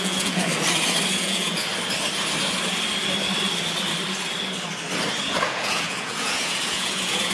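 Radio-controlled monster trucks running flat out on a concrete floor: their electric motors and gearing give a high whine that wavers with the throttle. A steady low hum sits underneath.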